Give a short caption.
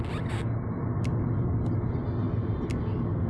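Steady low rumble of a moving car's engine and tyres on the road, heard inside the cabin.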